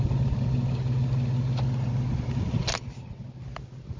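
Twin ARB on-board air compressor running with a steady hum, then stopping with a sharp click about three seconds in, leaving it much quieter.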